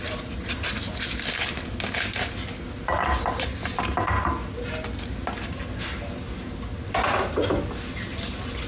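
Plastic film being torn and crinkled off a tray of ground beef, with the pack handled in a few short bursts of rustling and tapping, the loudest cluster just before the middle.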